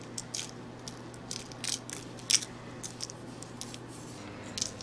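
Sugar mixture sprinkled by hand onto orange slices on a parchment-lined baking sheet: faint, irregular light ticks and patters of falling grains. A low steady hum underneath stops about four and a half seconds in.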